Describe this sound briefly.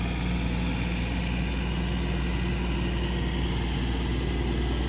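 Kioti compact tractor's diesel engine running steadily while it works its front-loader log grapple.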